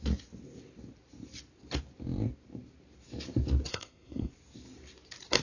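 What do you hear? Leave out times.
Pokémon trading cards being flipped through by hand and laid down on a playmat: faint, irregular soft clicks and slides of card against card.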